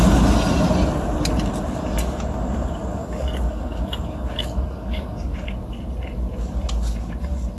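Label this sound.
vehicle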